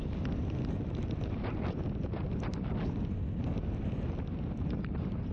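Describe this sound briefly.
Steady wind rush and low rumble on the microphone of a moving scooter, with faint ticks scattered through.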